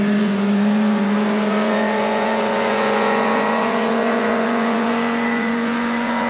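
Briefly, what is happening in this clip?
Race car engines at full throttle in a run of short clips, the pitch climbing through the revs and dropping at each gear change as the cars accelerate.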